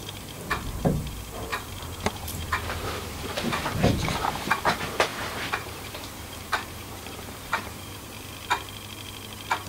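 Wall clock ticking about once a second. Around the middle a cluster of quicker clicks and two soft low thumps join the ticks.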